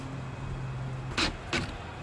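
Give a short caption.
A few knocks and clatters of things handled on a wooden work table.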